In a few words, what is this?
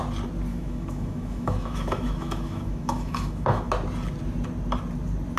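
spoon stirring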